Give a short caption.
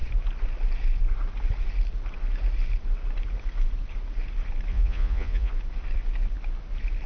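Wind buffeting the microphone: a steady low rumble, with a fainter, fluttering rustle higher up.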